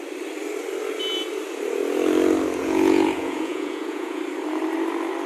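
Road traffic of cars and motorcycles passing steadily. One vehicle's engine swells louder as it passes close, about two to three seconds in.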